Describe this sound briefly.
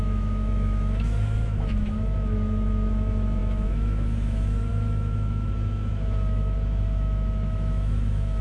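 Volvo EWR150E wheeled excavator's diesel engine running steadily under working load, with a high whine that wavers slightly in pitch and a few light knocks.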